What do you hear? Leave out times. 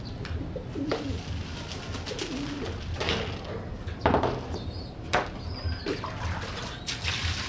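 Domestic pigeons cooing in their loft, with water splashing from a dipper onto the floor and scattered knocks of cage trays being handled.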